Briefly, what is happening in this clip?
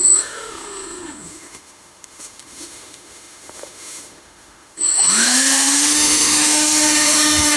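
Small electric motor and propeller of a cardboard RC plane.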